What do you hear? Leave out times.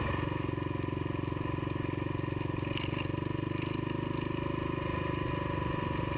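Kawasaki KLR dual-sport motorcycle's single-cylinder engine running under way, heard from on board the bike.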